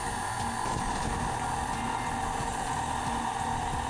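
Stand mixer motor running steadily, a continuous hum with a whine, beating cream cheese icing.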